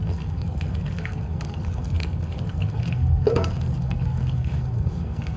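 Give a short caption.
Thick, sauce-coated macaroni sliding out of a metal mixing bowl into a glass casserole dish, scraped along by a spatula: soft wet squelches, light scrapes and small taps.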